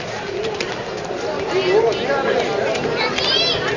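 Several people talking in the background, with birds calling.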